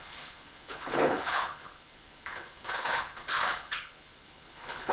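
A kitchen utensil drawer pulled open and cutlery rattling as a fork is picked out: a few short clinks and knocks, then a louder clatter near the end.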